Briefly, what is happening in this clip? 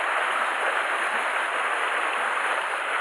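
Mountain stream water pouring over a small rock cascade into a plunge pool: a steady, even rushing.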